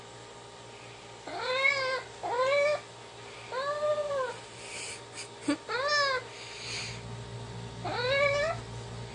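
Ginger domestic cat meowing five short times, each meow arching up and down in pitch, as she waits for her fetch toy to be thrown. A single sharp click comes about five and a half seconds in.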